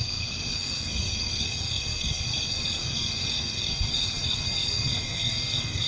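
Night-time insect chorus of crickets: a steady high trill, with one insect pulsing about three times a second from about a second in. The sound drops out briefly near the end.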